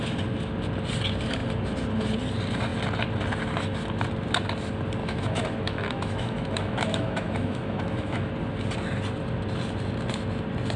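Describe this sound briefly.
Thin paper rustling, crinkling and being creased by hand as it is folded, with scattered small clicks and scrapes over a steady faint hum.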